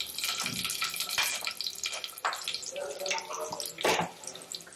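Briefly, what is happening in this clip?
Hot oil in a stainless steel pot sizzling as dal, chillies and seeds go in for a tempering. It comes in irregular loud surges with many short crackling pops.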